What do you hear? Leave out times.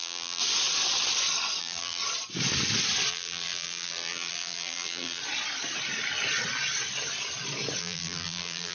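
Battered chicken legs deep-frying in hot oil in a wok, a steady sizzle.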